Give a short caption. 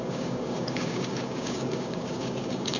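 Cotton fabric being ruffled and pressed by hand, soft handling noise with a few faint ticks, over a steady low room hum.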